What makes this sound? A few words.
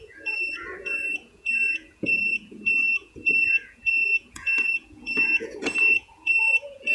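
satellite finder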